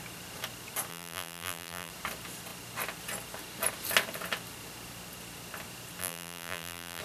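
Small metal screws clicking against one another as fingers sift and push them around in a pile on paper. The clicks are light and irregular, a few of them sharper than the rest.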